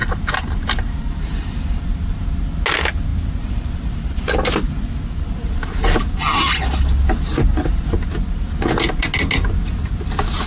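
Plastic centre-console cover around a Mitsubishi Lancer's handbrake lever being worked loose and pulled off by hand: scattered sharp plastic clicks and knocks with a short scraping rub, then a quick run of four loud clicks near the end as it comes free.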